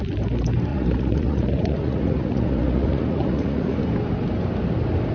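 Steady low rumble and hiss of a SEPTA Market-Frankford Line train beside the platform, with faint scattered clicks.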